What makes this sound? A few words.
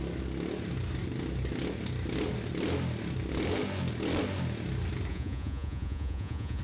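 motorcycle exhaust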